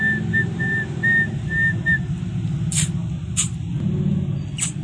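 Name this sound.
whistling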